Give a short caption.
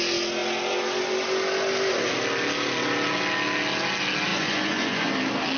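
Drag-racing cars launching side by side and accelerating down the strip, on camcorder audio.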